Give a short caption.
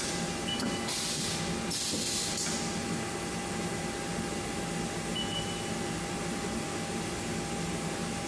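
Haas ST-15Y CNC turning center running a cycle with the door shut: a steady machine hum with a faint whine.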